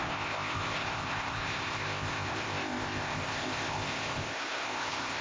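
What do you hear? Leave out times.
Heavy diesel engine of an earthmoving machine running steadily.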